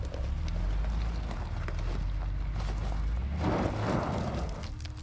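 Suzuki Sidekick's engine running under load as it crawls up a loose, rocky slope, tyres crunching on stones. About three and a half seconds in, a rear wheel spins and sprays gravel for about a second.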